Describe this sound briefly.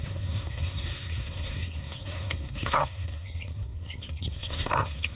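Chickens clucking in short, separate calls.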